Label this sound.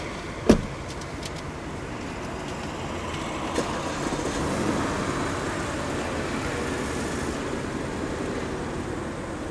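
car engine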